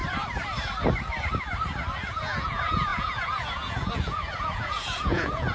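Several emergency-vehicle sirens sounding at once, their fast up-and-down sweeps overlapping, over a steady low rumble.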